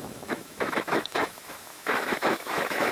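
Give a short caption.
Snowboard scraping and chattering over rippled, crusty snow in short irregular bursts, with faint wind noise.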